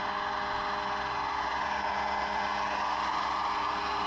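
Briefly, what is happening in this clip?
A 700-size scale AS350 radio-controlled helicopter hovering low: a steady whine from its drive with the rushing of the spinning rotor blades, swelling and easing slowly as it moves.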